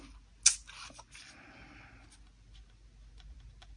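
Tarot cards handled by hand: a sharp tap of card on card about two-thirds of a second in, a soft slide of cards, then a run of light clicks near the end.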